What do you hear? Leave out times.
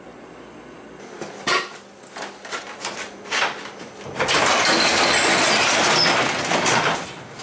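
Sectional garage door lifted open by hand.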